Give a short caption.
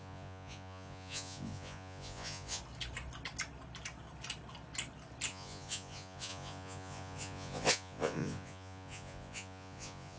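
Scattered light clicks and taps of food being handled in plastic takeout trays on a table.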